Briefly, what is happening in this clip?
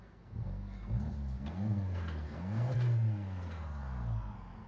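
Exhaust of a 2017 Audi Q3's 2.0-litre turbocharged four-cylinder with the rear muffler deleted (factory converter and resonator kept), heard at the dual tailpipes as the engine is blipped at standstill: repeated short revs that rise and fall, in three bunches with idle between them.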